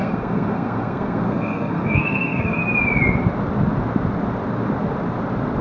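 African grey parrot giving one wavering whistle, lasting under two seconds, about two seconds in, over steady background noise.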